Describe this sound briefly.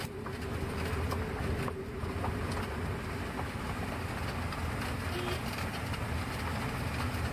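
A vehicle driving on a rough dirt road, heard from on board: engine and road noise, with jolts and knocks as it goes over the bumps.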